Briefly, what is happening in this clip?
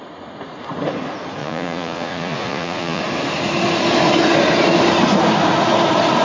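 DB Cargo Class 66 diesel freight train passing close by.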